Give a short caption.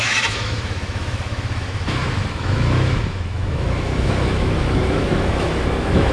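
125cc Motolux MTX 125 scooter engine running at idle.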